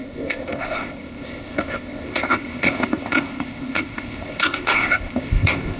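Kitchen utensils clinking and knocking irregularly against cookware during food preparation, a few sharp clicks a second.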